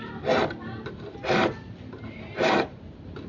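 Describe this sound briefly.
A hand file rasping across the teeth of a hand saw to sharpen them.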